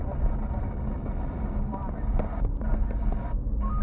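Car driving on a city street, heard from inside the cabin: steady engine and tyre rumble with scattered small clicks and rattles.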